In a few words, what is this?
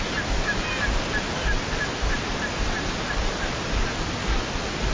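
bird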